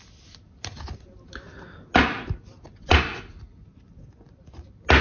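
A clear plastic one-touch trading card holder, with a card inside, snapping shut with a big noise. The loud sharp clacks come two about a second apart, then a third two seconds later, over faint rustle of handling.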